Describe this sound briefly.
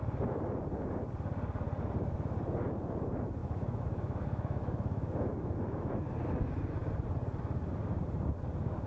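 Small motorbike engine running steadily at low speed, with a constant low hum, plus wind and road rumble on the mounted camera's microphone.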